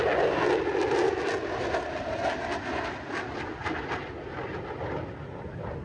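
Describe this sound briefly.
F-35 fighter jet's single afterburning turbofan roaring as the jet flies past.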